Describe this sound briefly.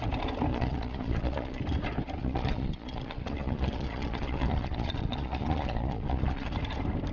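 Downhill mountain bike running fast over a rough dirt forest trail: tyres on dirt and roots with a steady clatter of knocks and rattles from the bike. Wind buffets the microphone as a low rumble.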